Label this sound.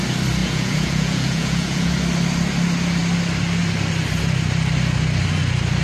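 motor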